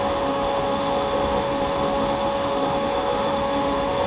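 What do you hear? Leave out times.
Steady electrical hum over an even hiss, with several constant tones and nothing starting or stopping.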